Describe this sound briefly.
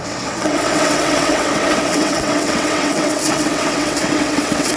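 Oxy-fuel cutting torch hissing steadily as it cuts through heavy-wall steel pipe, with a few sharp pops.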